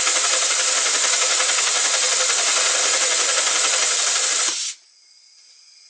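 Gauge one three-cylinder model locomotive with Gresley conjugated valve gear running in reverse on compressed air: a steady, loud hiss of air through its cylinders and exhaust. The hiss cuts off suddenly about four and a half seconds in as the air supply is shut off.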